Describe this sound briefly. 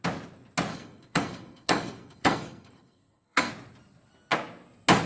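Hammer driving nails through a corrugated galvanized iron sheet into its wooden frame.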